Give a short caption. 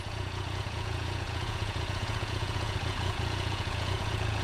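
Yamaha MT-09's 847 cc inline three-cylinder engine through its stock exhaust.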